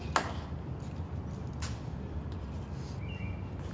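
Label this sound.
footsteps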